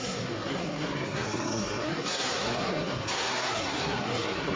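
Compressed air hissing from a KiHa 185 diesel railcar's air system in two bursts of about a second each, starting about two seconds in, over a steady low rumble.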